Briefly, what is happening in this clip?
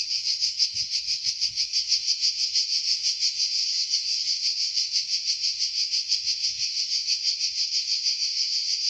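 Cicadas in a loud, steady chorus.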